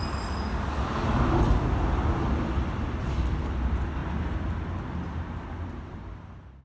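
Outdoor rumble of distant road traffic, swelling about two seconds in and then fading out to silence near the end. A few brief high chirps at the very start.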